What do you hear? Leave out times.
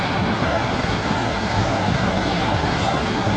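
Steady roar of surf breaking on a sandy beach, with wind buffeting the microphone.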